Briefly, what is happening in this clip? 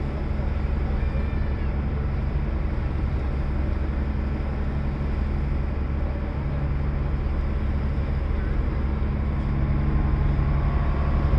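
Passenger boat's engine running steadily under way, a constant low drone over the rush of water and wind.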